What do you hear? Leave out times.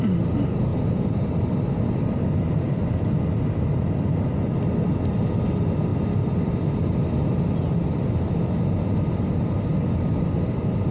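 Airliner cabin noise heard from a window seat over the wing: a steady rumble and rush of jet engines and airflow, with a few faint steady hums.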